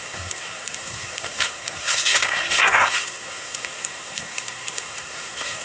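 Magazine pages being turned by hand: a sharp paper tick about one and a half seconds in, then a rustle of paper that lasts about a second, and a few faint ticks after.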